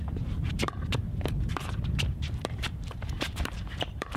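Pickleball rally: paddles striking the hollow plastic ball in a quick run of sharp pops, with players' shoes stepping and scuffing on the hard court. A steady low wind rumble lies underneath on the microphone.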